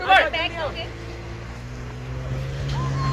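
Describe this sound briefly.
Motorboat engine running steadily.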